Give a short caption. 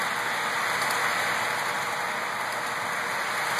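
HO-scale coal hopper cars rolling past on model railroad track: a steady rolling hiss of metal wheels on the rails.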